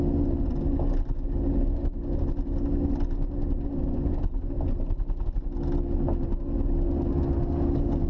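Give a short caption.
Bobcat E50 mini excavator's diesel engine running steadily under load, heard from the operator's cab. Brief hydraulic whines come as the boom works, and scattered knocks and cracks come as the ripper tooth tears at the soil and stump roots.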